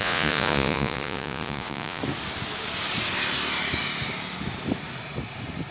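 Wind rushing over the microphone of a camera carried on a moving bicycle: a steady rush with gusty low buffeting and rumble.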